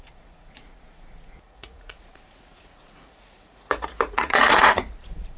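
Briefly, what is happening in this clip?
Small metal spinner parts and hand tools clicking and clinking on a workbench: a few light ticks.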